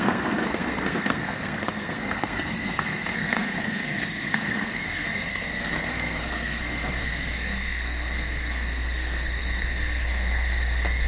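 Night ambience: a steady chorus of chirring crickets and frogs. A low rumbling drone builds underneath over the last several seconds, growing louder near the end.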